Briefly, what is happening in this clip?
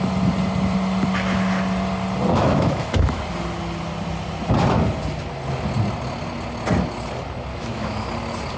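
Roll-off garbage truck's engine running under load as its hydraulic hoist lowers the emptied dumpster back onto the truck.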